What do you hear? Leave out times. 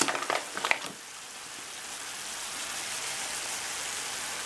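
Broccoli and cauliflower sizzling steadily in a frying pan.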